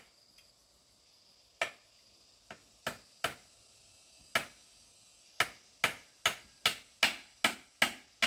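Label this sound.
tool strikes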